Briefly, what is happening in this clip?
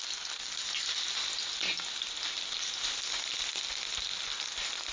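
Battered seafood frying in hot oil in a pan: a steady crackling sizzle.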